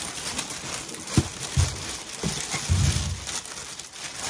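Tissue paper rustling and crinkling as it is pulled back by hand, with a few dull bumps in the middle.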